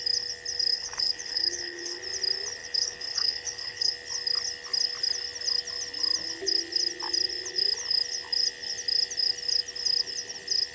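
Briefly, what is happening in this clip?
Night chorus of frogs and insects.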